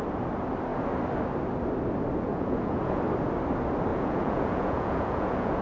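Steady, even rumbling noise, strongest in the low range, with no separate knocks or calls standing out.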